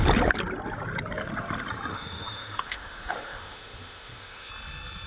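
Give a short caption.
Underwater, scuba regulator exhalations: bubbles rush out in loud surges several times.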